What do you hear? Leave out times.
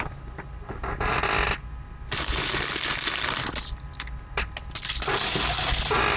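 Trading-card pack wrappers crinkling and rustling in repeated bursts as they are gathered and pushed aside, with light clicks and taps between them.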